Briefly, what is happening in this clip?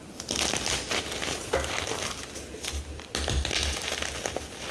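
Reformed gym chalk being squeezed and crumbled by hand in a bowl of chalk powder: irregular crunching and crackling, with a few sharper, louder cracks.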